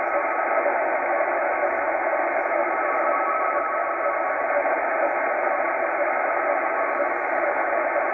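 Tecsun H-501X shortwave receiver playing a NAVTEX data signal through its speaker: a steady hiss filling the receiver's narrow audio band, with faint steady data tones buried in it. The signal is too noisy to decode.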